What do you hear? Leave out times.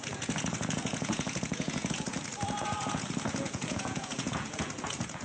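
Paintball markers firing in fast, continuous strings of shots, a dense run of pops with no real break.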